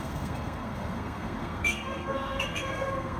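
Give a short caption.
Road traffic on a busy city street.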